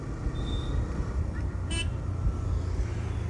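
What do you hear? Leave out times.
TVS Raider 125's single-cylinder engine running steadily under the rider in city traffic, with road noise.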